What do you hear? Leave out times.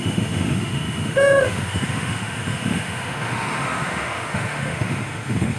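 Wind buffeting the microphone of a moving bicycle rider, an uneven low rumble.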